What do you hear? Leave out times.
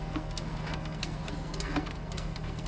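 Steady low drone of a running engine-driven machine, with frequent light clicks and knocks scattered over it.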